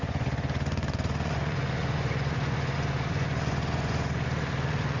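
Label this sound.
tractor engine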